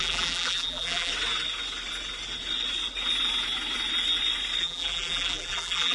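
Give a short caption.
An alarm sounding one steady high-pitched tone over a rushing background noise, with a few brief dropouts.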